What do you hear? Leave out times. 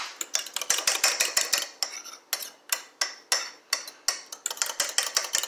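A metal pan set down on the stove with one clank.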